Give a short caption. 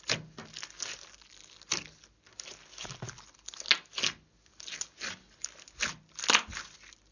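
Hands squeezing, pressing and stretching a big batch of glossy slime mixed with floam, giving irregular sharp pops and crackles.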